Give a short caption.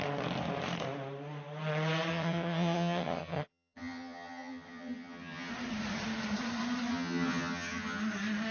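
Rally car engines, among them a Renault Clio rally car, revving hard through a tight corner, their pitch climbing and dropping with each gear change. Three passes are spliced together.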